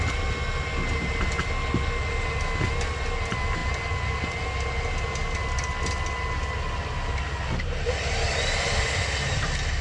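Electric vehicle winch whining steadily under load as it pulls a stuck pickup free. Its pitch sags slightly before it stops about seven and a half seconds in, over the low rumble of running engines.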